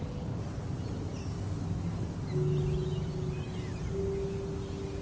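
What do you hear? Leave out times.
Rainbow lorikeets giving short, high screeching calls in scattered bursts.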